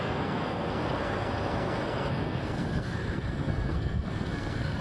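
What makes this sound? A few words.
wind noise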